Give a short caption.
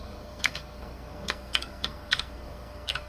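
Computer keyboard keystrokes: slow, uneven typing, single clicks and short runs of keys with pauses between, over a faint steady low hum.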